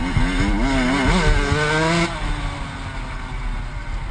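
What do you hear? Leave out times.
Motocross bike's engine under hard acceleration, heard from the rider's helmet, its pitch climbing, dropping at each shift or lift off the throttle, and climbing again several times.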